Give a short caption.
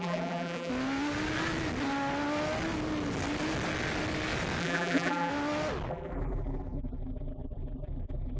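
Sport bike engine under a constant rush of wind.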